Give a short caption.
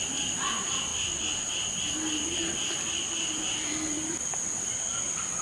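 Insects chirring steadily in dense vegetation.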